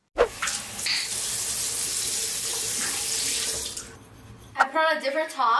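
Bathroom sink faucet running into the basin: the water starts suddenly just after the start, runs steadily and loudly, and stops about four seconds in.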